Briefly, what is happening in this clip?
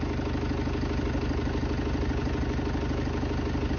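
Iveco Eurocargo truck engine idling steadily, heard up close in the open engine bay under the tilted cab.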